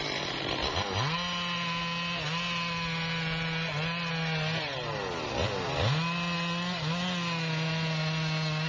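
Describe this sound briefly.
Stihl two-stroke chainsaw at full throttle cutting through mahogany branches.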